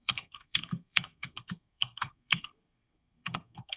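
Computer keyboard being typed on: quick runs of key clicks, with a short pause about three-quarters of the way through before the typing resumes.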